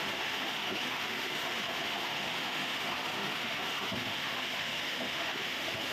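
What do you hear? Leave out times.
Raw chicken pieces sizzling in hot ghee in a steel karahi.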